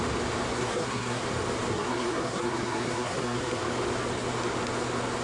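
Steady hum and air rush of a running fan or air-conditioning unit, with a few faint light clicks of small metal parts being handled.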